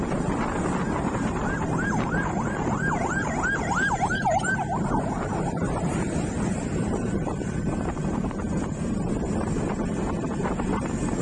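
Wind roaring on the microphone over road noise. About one and a half seconds in, a siren wails for about three seconds, sweeping quickly down and up in pitch about eight times.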